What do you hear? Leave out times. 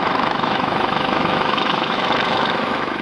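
US Coast Guard MH-65 Dolphin helicopter hovering low and setting down. Its rotor wash and twin turbines make a steady dense noise, with a thin high whine held over it throughout.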